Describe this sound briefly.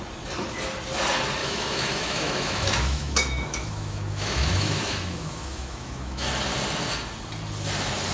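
Workshop tool noise: a pneumatic impact wrench running in stretches, with clinks and knocks of metal tools.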